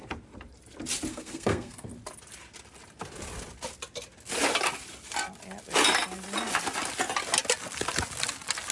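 Plastic garbage bag being dragged and shifted in a dumpster: crinkly rustling with many sharp clinks and knocks of the things inside it.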